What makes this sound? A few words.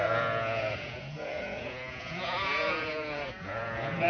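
sheep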